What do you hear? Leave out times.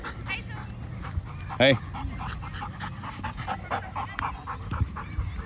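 Staffordshire bull terrier puppy and a larger dog play-wrestling on grass: irregular scuffling and breathing, with the odd short dog vocal sound.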